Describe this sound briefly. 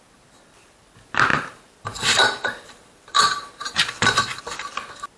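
The metal housing of an Ursus C-360 tractor starter motor is knocked and scraped as it is pulled apart during disassembly. A few faint clicks come first.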